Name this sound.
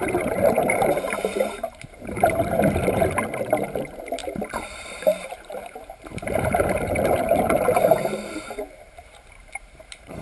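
water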